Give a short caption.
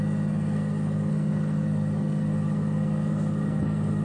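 A riverboat's engine running steadily, one constant low drone that neither speeds up nor slows down.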